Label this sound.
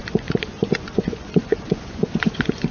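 underwater clicks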